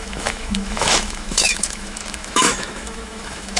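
Footsteps crunching a few times on dry leaf and bark litter, over the faint steady buzz of a fly.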